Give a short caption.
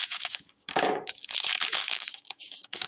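Foil trading-card pack wrapper crinkling and being torn open by hand, in a run of crackling, rustling tears.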